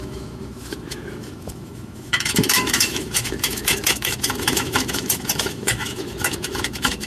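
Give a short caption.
Irregular sharp clicks and light rattles of hand work at the front wheel hub as the ABS wheel speed sensor is refitted.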